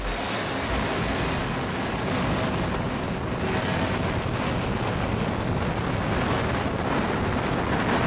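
Loud, steady rush of wind over the microphone with vehicle noise underneath, recorded on the move in traffic. It grows a little louder toward the end.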